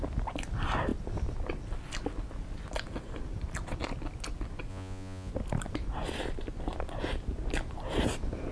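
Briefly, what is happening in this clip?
Close-miked mouth sounds of a person eating soft cream cake: wet chewing with a steady string of sharp clicks and smacks.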